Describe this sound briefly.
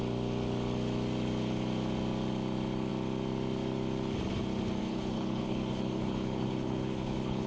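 Racing motorcycle engine running hard at steady high revs, heard from on board the bike, with a rush of wind noise.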